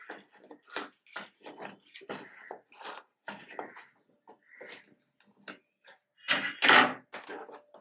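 Scissors cutting through packing tape on a cardboard carton: a run of short, irregular scraping snips and cardboard scuffs, then a louder, longer rip as the tape parts and the flap is pulled open near the end.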